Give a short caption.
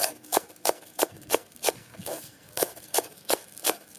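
Cleaver chopping green onions on a wooden cutting board.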